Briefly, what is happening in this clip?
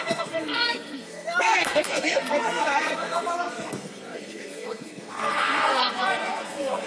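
Players' voices calling and shouting across the pitch, in three loud stretches.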